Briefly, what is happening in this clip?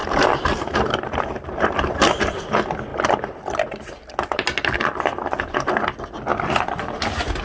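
Boxer dog eating dry kibble greedily from a stainless steel bowl: rapid crunching and chomping, with kibble and bowl clattering.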